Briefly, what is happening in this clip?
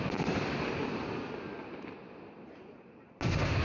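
Aerial fireworks shells bursting.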